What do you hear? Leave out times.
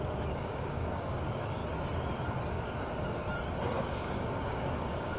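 Temsa Maraton coach driving at steady speed on a motorway: an even drone of engine and road noise with a steady whine, broken by several short hisses.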